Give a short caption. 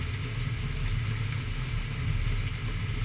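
Heavy rainstorm: a steady wash of rain noise over a strong low rumble.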